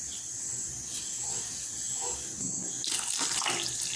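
Milk poured from a cup into a wide pan of grated carrot and milk, splashing into the liquid, starting about three seconds in after a near-quiet stretch.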